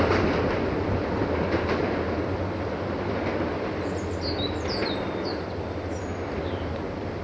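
Diesel train running past and slowly moving away, its wheels clicking over the rail joints early on and its rumble steadily fading. Birds chirp briefly around the middle.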